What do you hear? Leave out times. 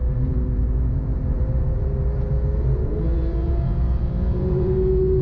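Sports car engine heard from inside the cabin while driving on a race track, its pitch climbing slowly as the car accelerates.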